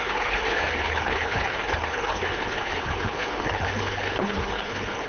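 Raw chicken pieces frying in hot oil in a pot: a steady sizzle, with two light taps of the spatula and metal tray about half a second and four seconds in.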